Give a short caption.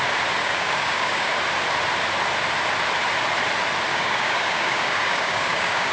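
Steady, even rushing noise like running water, unchanging in level, with no distinct clicks or calls.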